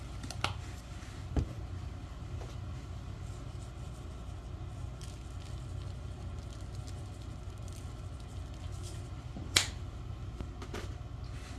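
Seasoning shakers being handled over a raw steak: a few sharp clicks and taps, the sharpest about nine and a half seconds in, over a steady low hum in the room.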